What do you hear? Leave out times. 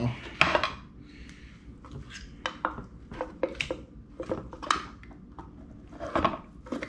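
A metal fork scraping and clinking against a plate as cooked chicken is pulled apart, in short irregular clicks and scrapes.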